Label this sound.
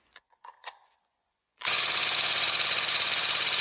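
airsoft gun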